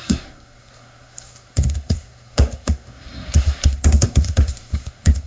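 Typing on a computer keyboard: a single keystroke, a pause of about a second and a half, then a quick run of keystrokes in short clusters.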